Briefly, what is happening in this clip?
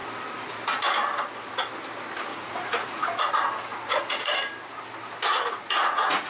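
Ramen-kitchen clatter: metal ladles, utensils and pots clinking and knocking against bowls in irregular bunches, with a little sizzling, over a steady low hum.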